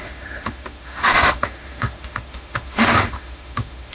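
Rotary cutter slicing through folded cotton fabric strips along the slots of a Stripology quilting ruler onto a cutting mat: three cuts about a second and a half apart, each a short scratchy sweep, with small clicks between them.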